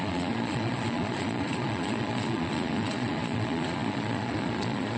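Steady kitchen hum and hiss, with a low, even drone underneath.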